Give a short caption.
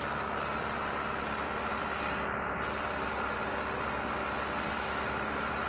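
Romanian tractor engines running steadily under heavy load as two tractors pull against each other on a chain, the tyres churning the soil.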